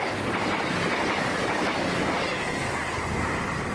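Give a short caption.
A train running on the main line.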